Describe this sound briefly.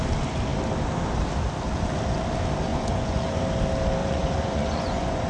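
Wind rumbling on the microphone, with a faint steady hum of two held tones under it.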